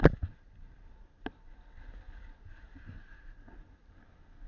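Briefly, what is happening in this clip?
Steady hiss of snow while sliding downhill.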